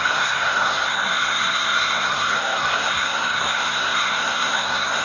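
Steady hiss of an old cast-iron hot-water heater ring burner burning oxyhydrogen (HHO) gas.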